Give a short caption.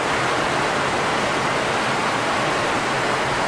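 Steady rain falling, a dense, even hiss with no separate drops standing out.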